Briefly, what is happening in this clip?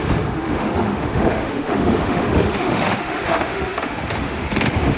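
Miniature steam-hauled ride-on railway train running along its track, a steady rumbling noise with a few sharp knocks, and wind on the microphone.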